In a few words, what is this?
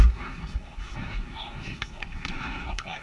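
wind noise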